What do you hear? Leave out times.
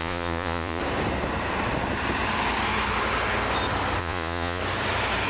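Steady motor-vehicle noise: a low engine rumble with road noise, unbroken and even in level.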